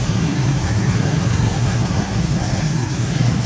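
Steady low outdoor rumble with faint, indistinct voices in the distance.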